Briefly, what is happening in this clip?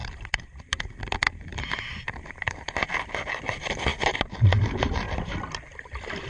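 A scuba diver breathing through a regulator underwater.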